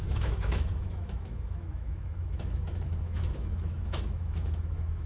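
Steady low rumble of a double-decker bus driving along, engine and road noise heard from inside the upper deck, with a few short rattles and clicks from the bus's fittings.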